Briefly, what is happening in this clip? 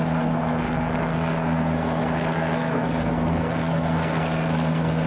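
Bell 429 twin-turbine helicopter hovering low and close, its engines and four-blade main rotor running steadily.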